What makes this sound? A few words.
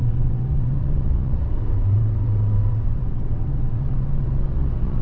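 SUV engine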